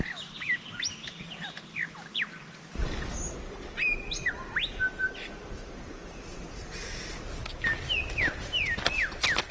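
Forest birds calling: many short whistled notes, several sliding sharply downward, with a quick run of falling notes near the end. A low rumble joins about three seconds in.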